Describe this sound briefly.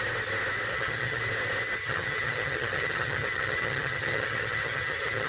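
Harsh noise wall: a loud, unchanging wall of distorted static, with a low rumble, a gritty middle band, a bright hiss and a thin steady high tone, all held without a break.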